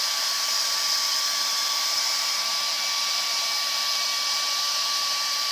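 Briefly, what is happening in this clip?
Hair dryer running steadily: a rush of air with a thin, steady whine, blowing on a wet kitten after its bath.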